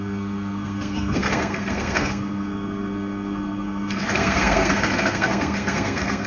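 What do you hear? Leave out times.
Industrial sewing machine: a steady motor hum throughout, with a few short runs of stitching through satin.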